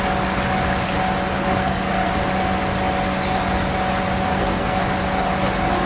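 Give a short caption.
Steady hum with a few constant tones over a hiss, with insects calling; no rhythm and no change throughout.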